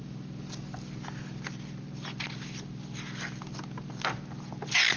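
Paper pages of a printed pattern booklet rustling and flipping as it is handled, in scattered short crisp sounds, with the loudest page-turn swish near the end. A steady low hum runs underneath.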